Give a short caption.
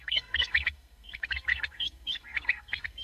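Common quail calls played as a hunters' lure recording to draw quail in for netting: rapid clusters of short, sharp, scratchy notes repeating without pause, over a steady low hum.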